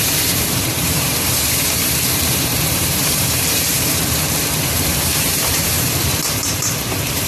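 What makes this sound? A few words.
frying food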